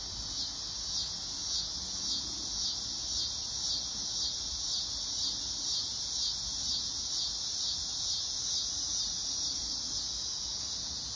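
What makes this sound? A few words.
insects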